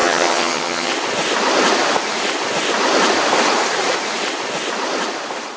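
Small lake waves washing against a stony shingle shore, a steady hiss that swells and eases every second or so, with light wind on the microphone. It fades out near the end.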